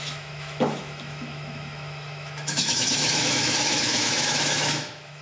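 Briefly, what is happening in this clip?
A turning tool cutting a large wooden bowl blank spinning on a wood lathe.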